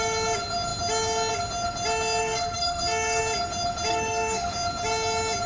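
Shipboard fire alarm sounding, set off by a smoke detector under weekly test. It gives a pulsed tone about once a second, each beep about half a second long, over a steady tone.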